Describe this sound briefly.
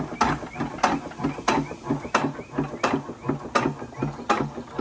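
6 hp headless Witte hit-and-miss engine running.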